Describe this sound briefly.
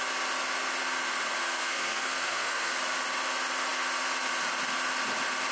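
Small electric appliance motors running together in a steady, noisy drone with a few steady hum and whine tones on top.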